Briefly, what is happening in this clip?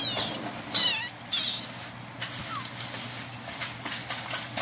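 Kittens mewing.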